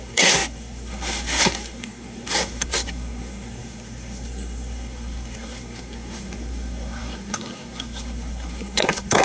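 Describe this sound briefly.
Soft freezer frost being scraped by hand, crunching and crackling in several short bursts with pauses between, over a steady low hum.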